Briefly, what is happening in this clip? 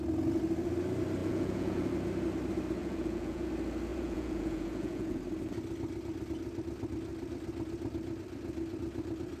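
Vehicle engine running steadily, with the revs picking up briefly a few times.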